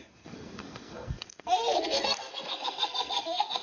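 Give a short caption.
Babies laughing in repeated giggles and belly laughs.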